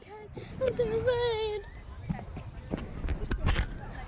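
A girl's voice close to the microphone, with one drawn-out, wavering high call about a second in and shorter vocal sounds around it. Low rumbles and knocks near the end.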